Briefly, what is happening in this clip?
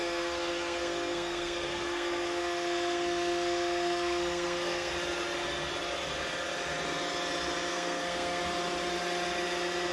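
iRobot Roomba 650 robotic vacuum cleaning, its vacuum and brush motors running with a steady whine over a hiss while it drives in a widening spiral.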